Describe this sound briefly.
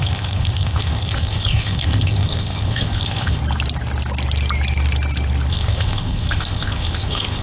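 Water from a small rock bubbler fountain splashing and trickling over stones into a shallow pebble-lined bird pond.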